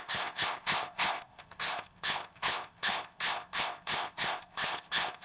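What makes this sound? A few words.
airsoft rifle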